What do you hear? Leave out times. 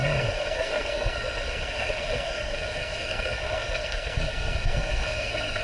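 Underwater ambience heard through a camera's waterproof housing: a steady, muffled wash of water noise.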